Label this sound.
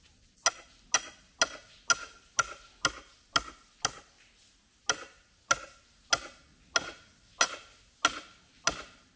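hammer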